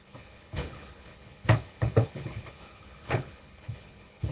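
Wooden rolling pin knocking on a round wooden pastry board as dough is rolled out thin: a handful of short, sharp knocks at irregular intervals, three close together about two seconds in.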